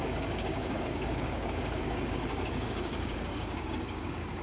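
Fuel tanker truck's engine and delivery pump running steadily while fuel is pumped out through the metered hose.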